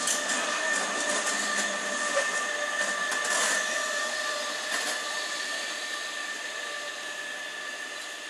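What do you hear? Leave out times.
Electric passenger train of double-deck coaches running over pointwork: a steady whine from the locomotive's traction equipment over wheel and rail noise, with a few sharp clicks from the wheels crossing rail joints and points.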